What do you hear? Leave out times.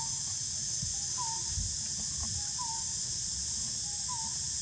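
Steady high-pitched insect drone.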